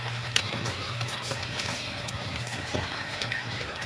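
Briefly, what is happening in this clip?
Pork sinigang broth boiling in a wide metal wok over a wood fire: steady bubbling with scattered small pops.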